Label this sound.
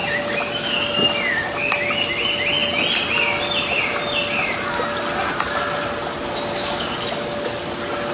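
outdoor ambience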